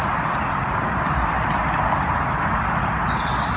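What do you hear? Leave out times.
Wild birds chirping with short high whistles scattered throughout, over a steady rushing background noise.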